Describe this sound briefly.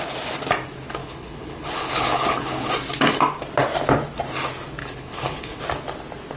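Cardboard packaging being handled and opened: an inner kraft-card box slid out of its sleeve, set down and its tuck flap pulled open, making irregular scrapes, rubs and small sharp clicks.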